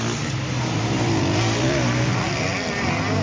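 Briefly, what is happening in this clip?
Motocross dirt bike engines revving up and down as the bikes lap the track, the pitch rising and falling again and again with throttle and gear changes, often with more than one engine at once.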